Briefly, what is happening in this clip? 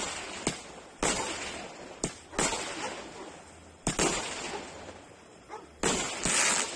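A 49-shot consumer fireworks cake firing shot after shot.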